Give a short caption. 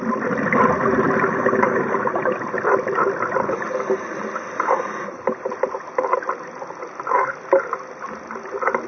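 Scuba diver's regulator breathing underwater.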